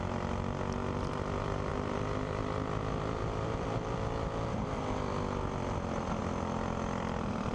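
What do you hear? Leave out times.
Racing kart engine heard onboard under hard acceleration.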